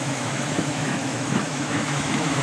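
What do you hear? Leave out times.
Steady buzzing hum of a large mass of honeybees swarming over an exposed comb.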